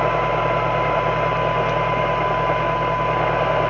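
A Skiptech TI4000FM CB radio's receiver is reproducing the signal generator's steady test tone for a SINAD measurement, with receiver hiss and a low hum under it. This is the radio's audio output while its front-end coils are being peaked for sensitivity.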